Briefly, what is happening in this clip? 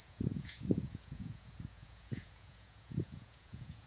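Insects droning in a continuous high-pitched chorus that never lets up, with scattered soft low ticks and pops underneath at irregular intervals.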